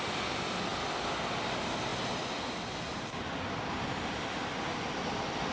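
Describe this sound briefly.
Airliner engines as one aircraft after another taxis past. First a Douglas DC-8's four jet engines.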